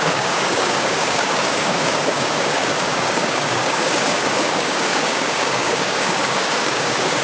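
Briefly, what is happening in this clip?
Shallow rocky stream running over stones, a steady rush of water.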